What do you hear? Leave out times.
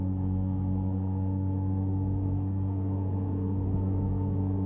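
Ford Fiesta rally car's engine heard from inside the stripped, roll-caged cabin, running steadily at cruising speed with road noise underneath.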